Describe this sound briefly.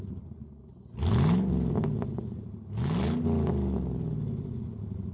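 Chevy 4.8 V8 revved in quick blips, each rising and falling back.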